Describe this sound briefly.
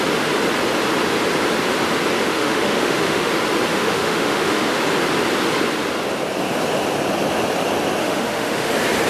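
A swollen, muddy mountain river in spate rushing hard over rocks and the concrete intake weir.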